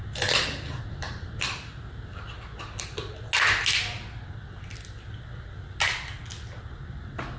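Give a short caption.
King crab leg shells being cut with kitchen shears and snapped apart by hand.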